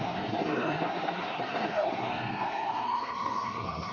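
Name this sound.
siren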